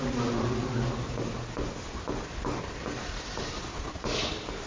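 Pen writing on a board: faint light ticks and scratches as the tip strikes and strokes the surface, coming every half second or so from about a second in, after a faint low hum at the start.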